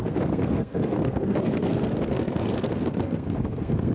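Wind buffeting the microphone: a loud, uneven low rumble that dips briefly just under a second in.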